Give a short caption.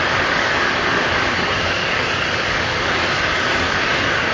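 Steady hiss of air from an electric blower at a soldering bench, even and unbroken throughout.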